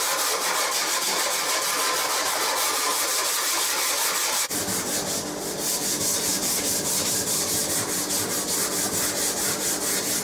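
Hand smoothing of a wooden mandolin neck, rapid even back-and-forth abrasive strokes rubbing on the wood, several a second. About halfway through the strokes drop a little softer and less regular.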